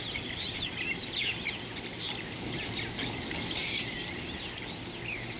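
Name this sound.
birds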